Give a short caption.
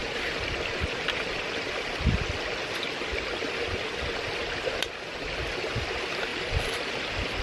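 Steady rushing of running water from a stream, with low gusts of wind buffeting the microphone. A few faint clicks come from handling a small titanium stove as it is unfolded and screwed onto a gas canister.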